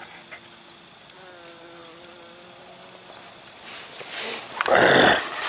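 Steady chirring of crickets and other insects, with a faint drawn-out low tone in the middle. A loud rough burst comes about four and a half seconds in.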